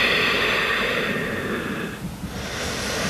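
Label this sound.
breathing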